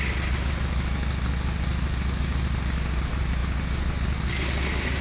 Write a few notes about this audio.
road construction, Standing on the roadside